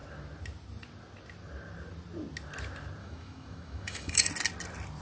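A die-cast toy car being handled in the fingers, giving scattered faint clicks and rubbing, with a quick run of louder clicks about four seconds in.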